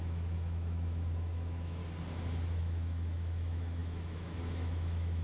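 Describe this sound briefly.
Floatplane's engines and propellers heard from inside the cockpit in flight: a steady low propeller drone that swells and eases gently in loudness.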